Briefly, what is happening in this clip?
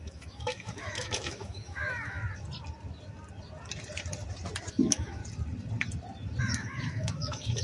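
House crows calling faintly now and then.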